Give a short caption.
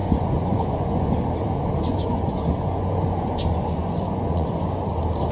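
Summer rice-field ambience: a steady low rumble with insects trilling at a high, steady pitch and a few faint clicks.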